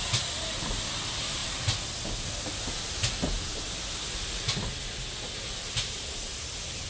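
GWR 4200-class 2-8-0 tank locomotive No. 4277 moving slowly past, venting a steady loud hiss of steam, with a sharp click about every second and a half.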